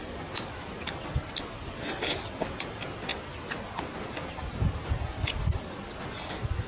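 Close-up eating sounds of fried frog being chewed and pulled off the bone: scattered sharp mouth clicks and lip smacks about once a second, with brief soft crunching.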